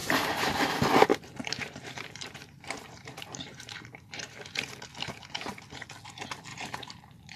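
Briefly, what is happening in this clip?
A dog eating a bowl of homemade rice with chicken and vegetables.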